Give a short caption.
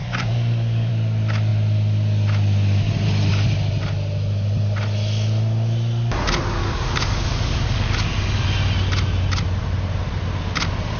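Motor vehicle engines passing through a road bend one after another, their engine notes rising and falling in pitch. The sound changes abruptly a few times.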